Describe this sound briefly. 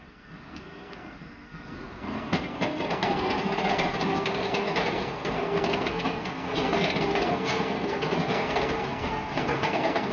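Large excavator travelling on its steel crawler tracks: continuous grinding and clanking of the track links over the rollers and sprocket, with a steady hum from the drive.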